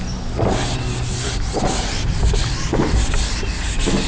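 Whiteboard eraser wiping marker off a whiteboard in repeated rubbing strokes, starting about half a second in.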